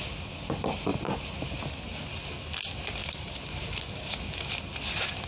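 A few sharp clacks of hard soap bars knocking together about half a second in, then light crinkling and crackling as a Cinthol soap bar's wrapper is handled and pulled open.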